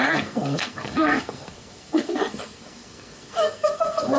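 Two dogs play-fighting, vocalising in short bursts: several short calls in the first second and a half, a quieter spell, then a run of short high-pitched whines near the end.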